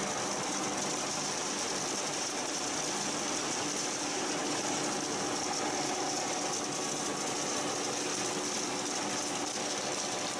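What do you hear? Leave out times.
Feed pellet line machinery running steadily: the continuous mechanical hum and rattle of the motor-driven mixer and pellet mill, with a few steady tones.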